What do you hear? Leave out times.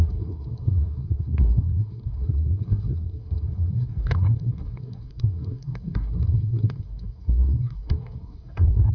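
Muffled, irregular low rumbling and sloshing of water moving around an underwater camera as the snorkeler swims over the seabed, with a few faint clicks.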